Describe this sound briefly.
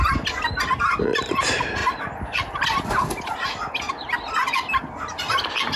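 A flock of chickens and guinea fowl clucking and calling.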